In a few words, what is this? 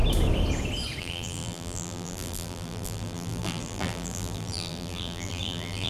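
birds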